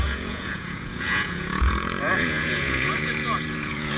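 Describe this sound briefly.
Gusts of wind rumbling on the camera microphone.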